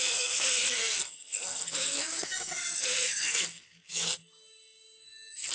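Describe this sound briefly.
Small handheld rotary tool with a thin metal cutting disc cutting into PVC pipe in several short passes: a high, gritty hiss of the cut over a small motor's whine that wavers in pitch as the disc bites. The sound cuts off abruptly several times.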